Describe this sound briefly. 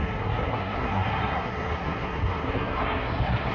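Jet engines of a Boeing 787 airliner on final approach, a steady rushing noise that grows louder as the plane comes closer.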